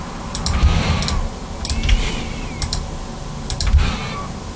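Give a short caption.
Irregular computer mouse clicks and keyboard taps, a few of them carrying a soft low knock.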